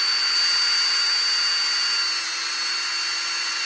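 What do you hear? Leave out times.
Corded electric drill running on power from a homemade 12 V inverter.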